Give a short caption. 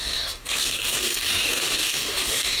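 White tissue paper crinkling and rustling as hands fold it back inside a cardboard shoebox.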